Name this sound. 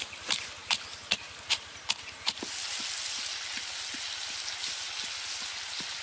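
mortar and pestle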